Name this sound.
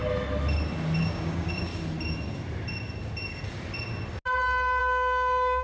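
train horn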